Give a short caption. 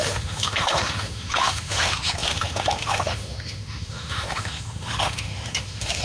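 Hands splashing and sloshing in shallow muddy water while groping for fish, with irregular splashes and trickles throughout.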